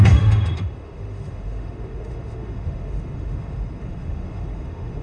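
Car cabin noise while driving: a steady low rumble of engine and road noise, louder for the first second and then dropping to a quieter rumble about a second in.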